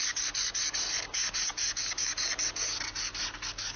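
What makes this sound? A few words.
marker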